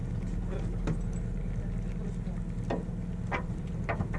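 Fishing party boat's engine running with a steady low hum, with a few brief clicks on top.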